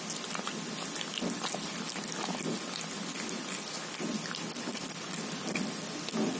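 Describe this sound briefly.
Cat eating wet pâté from a foil tray: faint, irregular small wet clicks and smacks of licking and chewing.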